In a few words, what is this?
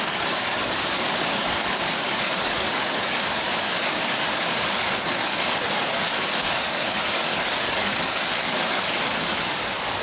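stream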